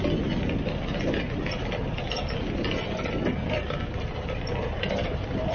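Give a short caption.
Bicycle rear-hub freewheel ticking steadily as the bike coasts, over a low rumble.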